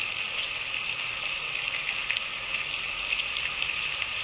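Chicken pieces and potatoes sizzling in oil in a cooking pot: a steady frying hiss with scattered small crackles.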